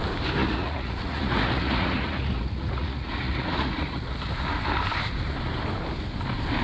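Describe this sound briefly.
Snowboard sliding and carving over hard, choppy snow at speed, a continuous rushing scrape with wind buffeting the microphone.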